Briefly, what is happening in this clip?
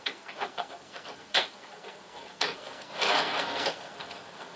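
Irregular clicks and knocks of an OO gauge model railway coach being handled and set onto the track.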